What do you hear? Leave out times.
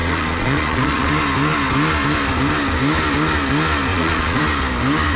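Snowmobile engine idling.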